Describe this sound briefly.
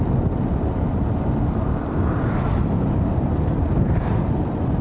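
A moving motorcycle's engine and road noise with wind rushing over the bike-mounted microphone, a loud, steady roar throughout.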